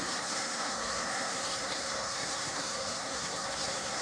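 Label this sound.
faucet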